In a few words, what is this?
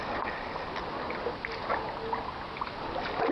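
fish splash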